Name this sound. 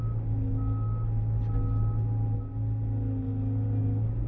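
backup alarm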